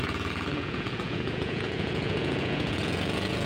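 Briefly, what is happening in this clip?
Small motorcycle engine running steadily while riding.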